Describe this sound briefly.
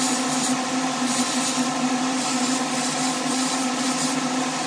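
Small airbrush compressor running with a steady hum, with faint hisses of air coming and going as the airbrush sprays gold metallic paint.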